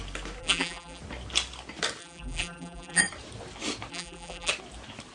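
Table-eating sounds: scattered light clicks and clinks of bamboo skewers and a spoon against ceramic bowls and a wooden board, one clink ringing a little past halfway, with quiet chewing between.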